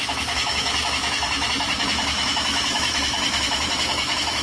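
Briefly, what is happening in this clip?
O scale brass Garratt model steam locomotive running along the layout track, its drive and wheels making a steady, rapidly repeating running noise.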